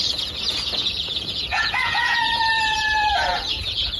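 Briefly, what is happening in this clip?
A brood of Basilan native chicks peeping constantly in a dense high chatter.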